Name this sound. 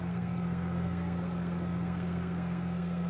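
diesel engine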